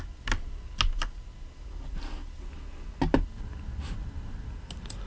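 A handful of separate keystrokes on a computer keyboard, spaced irregularly, as a commented-out line of code is edited.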